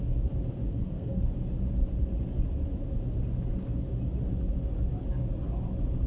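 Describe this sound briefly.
Airliner cabin noise while taxiing: the jet engines at idle give a steady hum over a low rumble from the aircraft rolling along the taxiway.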